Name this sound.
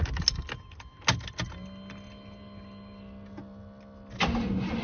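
truck engine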